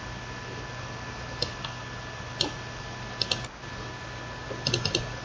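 Computer mouse button clicks while navigating folders: about eight short, sharp clicks, several of them in quick pairs as double-clicks. They sit over a faint steady electrical hum.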